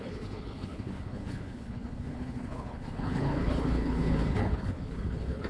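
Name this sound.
engine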